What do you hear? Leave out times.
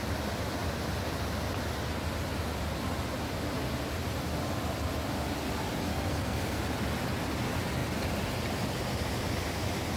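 Steady rushing of a waterfall and its creek cascading over rocks, a constant hiss with no breaks.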